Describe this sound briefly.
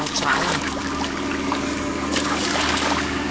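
Muddy water splashing and sloshing as hands dig and scoop through the shallows and fish thrash, with a steady motor-like hum underneath.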